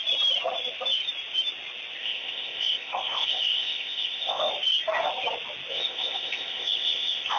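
Wild birds calling: a continuous chatter of high, short calls with several louder, lower calls about half a second in, midway, and near the end.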